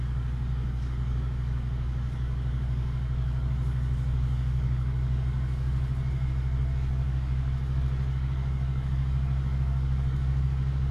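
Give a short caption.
Scania OmniCity bus's diesel engine running steadily while the bus is under way, a constant low drone heard from inside the passenger saloon.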